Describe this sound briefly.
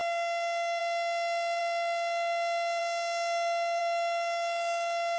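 Federal Signal STH-10 outdoor warning siren sounding its steady alert signal.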